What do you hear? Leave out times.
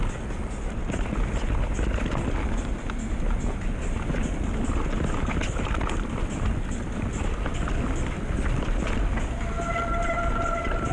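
Mountain bike descending a muddy dirt trail at speed: wind on the camera microphone, tyre and trail noise, and the bike rattling over bumps.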